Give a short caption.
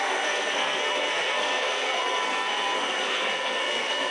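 Snack-stick extruder and production-line machinery running: a steady mechanical drone with several constant whining tones from the electric motors and inverter drives.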